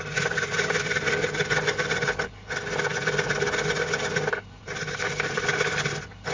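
Fresh ginger root being rubbed fast against a stainless-steel hand grater, a quick run of scraping strokes broken by three brief pauses.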